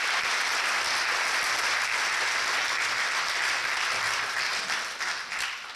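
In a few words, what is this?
applause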